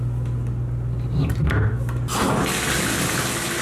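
Water running from a bathtub tap to fill the tub: a steady hiss that comes in suddenly a little past halfway and cuts off just before the end. Before it there is a low hum and a brief knock.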